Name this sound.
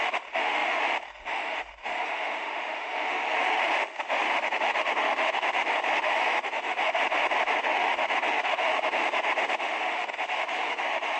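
radio static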